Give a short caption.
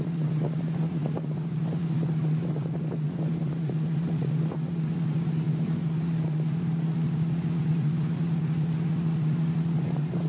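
Motorboat engine running steadily at towing speed, a constant low drone, under the rush of wind and churning wake water.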